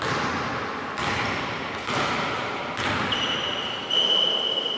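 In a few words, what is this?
basketball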